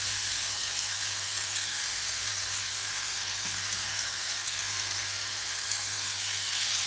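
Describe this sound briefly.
Seasoned salmon fillets sizzling in an oiled grill pan as they are laid in one after another.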